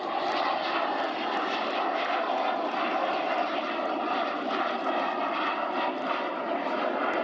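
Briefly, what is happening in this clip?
Twin RD-33 turbofan engines of a MiG-29 Fulcrum running at high power with both afterburners lit, a loud, steady jet noise.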